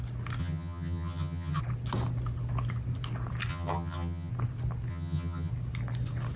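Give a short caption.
Small dog eating soft shredded food from a hand-held stainless steel bowl: faint chewing and smacking with many scattered small clicks, over a steady low hum.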